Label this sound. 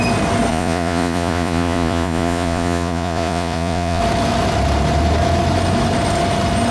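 bus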